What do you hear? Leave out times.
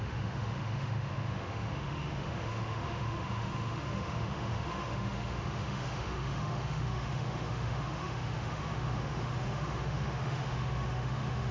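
EMD diesel locomotives of a freight train working hard as they pass.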